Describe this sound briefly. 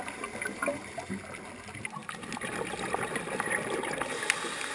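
Scuba regulator breathing heard underwater.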